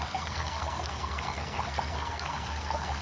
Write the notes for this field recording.
River flow, summer time @ Martinovo Selo, Grobnik region, Croatia.